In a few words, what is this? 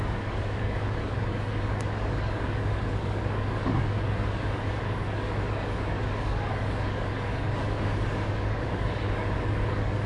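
drone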